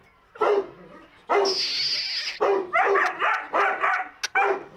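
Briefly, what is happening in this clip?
A dog barking over and over in quick runs.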